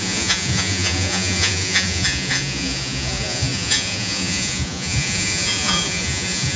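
Stick-welding arc on a 6011 electrode root pass, a steady crackling hiss with irregular sharp pops.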